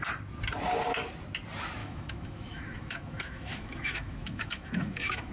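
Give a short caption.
Scattered metallic clicks and rasping scrapes as a VW Polo TDI engine is turned over by hand with a wrench after a timing belt change, to check that nothing strikes.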